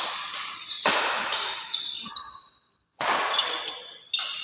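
Badminton rackets striking a shuttlecock during a doubles rally, four sharp hits echoing in a large hall.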